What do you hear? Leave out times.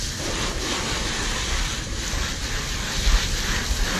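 Garden hose with a brass jet nozzle spraying a strong stream of water onto a car's paint, rinsing off soap: a steady splashing hiss that shifts as the jet sweeps across the body panels and rear bumper.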